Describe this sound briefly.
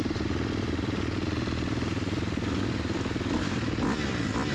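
KTM SX-F four-stroke single-cylinder motocross engine running at low revs, with another motocross bike's engine close alongside.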